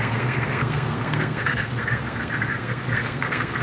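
Pen scratching on notebook paper in short, irregular strokes, over a low steady hum.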